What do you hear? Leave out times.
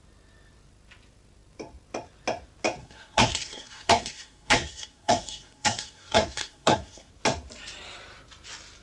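Hand axe chopping into a wooden block being hewn into a drum body.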